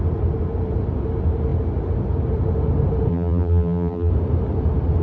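Steady road and engine noise heard inside a moving car's cabin while driving through a tunnel: a low, even rumble with a faint steady hum.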